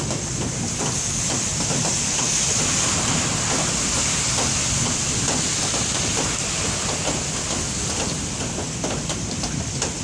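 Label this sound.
rain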